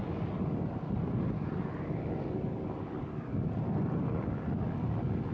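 Shelest hovercraft under way, its engine and caged rear propeller running steadily.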